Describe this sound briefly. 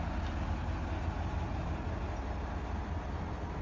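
Two ALCo RSD16 diesel locomotives rolling slowly past at close range, their engines' deep rumble growing louder as they come alongside.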